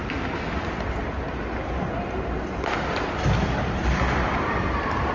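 Ice hockey rink ambience with sharp clacks of sticks and puck: a light one about a third of a second in and a louder one near the three-second mark.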